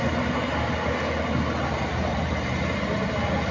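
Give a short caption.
Caterpillar 320D long-reach excavator's diesel engine running steadily under load as the machine swings and digs in mud.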